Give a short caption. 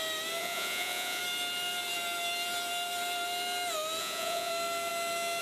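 Step sanding tool's high-speed motor whining as its cutter sands down through the plies of a composite laminate.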